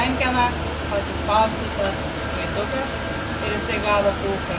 Vilnius, Lithuania, perimeter walk in Lukiskiai prison
Night excursion in recently closed Lukiskiai prison. Perimeter walk.